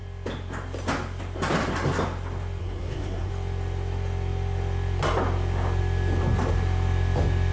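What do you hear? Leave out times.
Scattered knocks and clicks from crown molding and tools being handled during installation.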